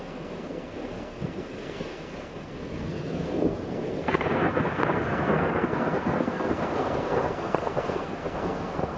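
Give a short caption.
Thundersnow: thunder during snowfall.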